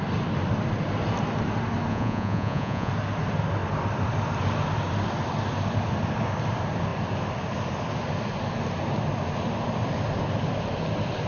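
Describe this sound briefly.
Boeing 737-800 airliner passing close on final approach with its landing gear down, its twin CFM56 jet engines making a loud, rushing noise.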